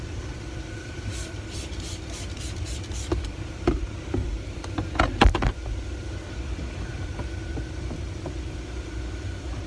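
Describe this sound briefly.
A truck's engine runs with a steady low rumble, heard from inside the cab.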